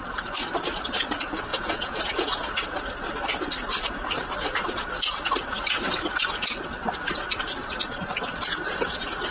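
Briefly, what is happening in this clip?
Close-up eating sounds: a person chewing mouthfuls of stir-fried greens with meat, with frequent small wet clicks and smacks.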